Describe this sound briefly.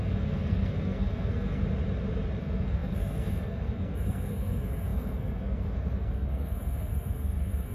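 Class 156 diesel multiple unit pulling away, its underfloor diesel engines running steadily.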